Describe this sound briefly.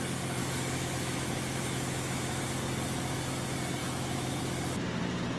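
Pressure washer's engine running steadily with the hiss of the high-pressure water spray.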